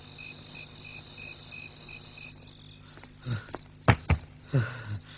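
Night-time crickets chirping steadily, one of them in slower pulses about three a second that stop about halfway. In the second half come a few knocks and dull thuds.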